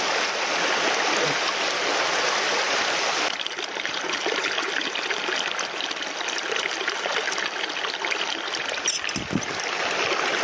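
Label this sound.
stream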